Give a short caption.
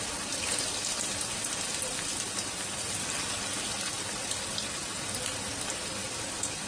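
Battered chicken pakoras deep-frying in hot oil in a wok.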